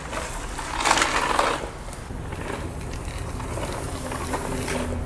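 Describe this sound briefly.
Manual spinning push broom (Hurricane Spin Broom) rolled across a tile floor, its geared side brushes whirring and rattling, with a few clicks as it picks up debris.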